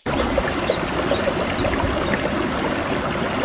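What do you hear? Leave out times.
Small mountain creek running over rocks.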